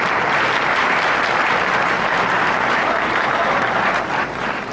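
Large audience applauding, many hands clapping together, dying away near the end.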